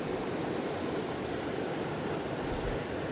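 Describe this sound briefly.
Mountain stream rushing over rocks close by: a steady, loud wash of water.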